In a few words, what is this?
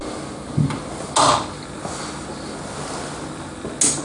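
handling noise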